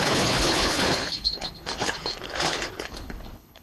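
Clear plastic packaging rustling and crinkling as a large yarn cake is lifted out and handled. The rustling is dense for about a second, then breaks into scattered crinkles and stops shortly before the end.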